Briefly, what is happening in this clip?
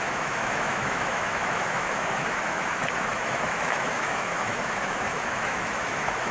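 Shallow, fast-flowing mountain river rushing over rocks and boulders: a steady hiss of running water.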